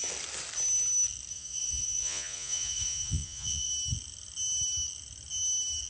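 Insects calling in a high-pitched, pulsing chorus that swells about once a second, with a few faint low thumps near the middle.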